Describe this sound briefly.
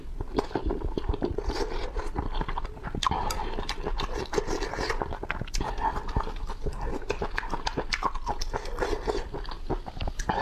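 Close-miked slurping of noodles out of spicy broth, with wet chewing and mouth smacks coming thick and fast, one mouthful after another.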